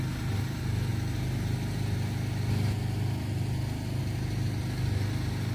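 Engine-driven generator running steadily with an even low hum.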